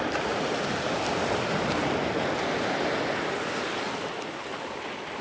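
Steady rush of sea surf, waves breaking and washing up on a beach.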